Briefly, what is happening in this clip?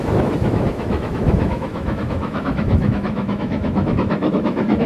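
LMS Black 5 4-6-0 steam locomotive No. 45428 working hard up the grade, its exhaust beating in a fast, steady rhythm of chuffs with a hiss of steam.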